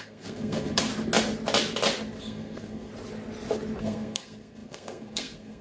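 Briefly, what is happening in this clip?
Cardboard shipping box being torn open by hand.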